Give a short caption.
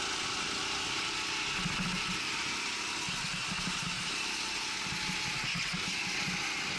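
Rental go-kart engine running hard.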